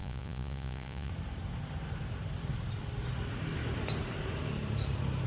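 Steady low outdoor rumble with no distinct source, with three short, faint high chirps in the second half.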